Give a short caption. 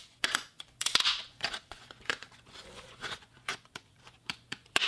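Clear plastic packaging being handled and opened: the stiff plastic cover clicks and scrapes against the tray, and thin plastic wrap crackles.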